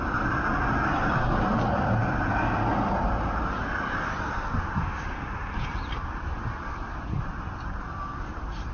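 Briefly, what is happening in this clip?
Steady outdoor traffic noise with low rumbling gusts on the microphone.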